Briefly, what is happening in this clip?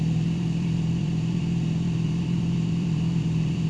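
Motorboat engine running steadily at speed, a constant low drone over the rush of water and wind.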